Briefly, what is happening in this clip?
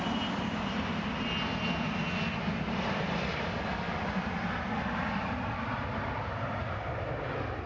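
Bombardier Global 6000 business jet's two rear-mounted Rolls-Royce BR710 turbofans at takeoff power, growing louder as the jet accelerates down the runway toward the listener. Its engine tones and whine slide down in pitch as it passes at its loudest, and the noise carries on strongly as the jet lifts off and climbs away.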